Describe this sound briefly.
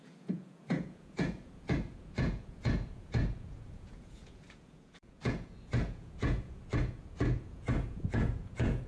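Mallet hammering the trim ram pivot pin out through a MerCruiser Bravo II stern drive.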